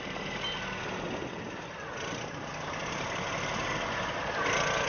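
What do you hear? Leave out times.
Detroit Diesel Series 60 12.7-litre inline-six diesel in a 1998 Freightliner FLD120 semi truck idling steadily.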